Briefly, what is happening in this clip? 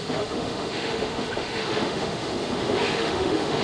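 Cab sounds of the 4-4-0 steam locomotive Reno at work.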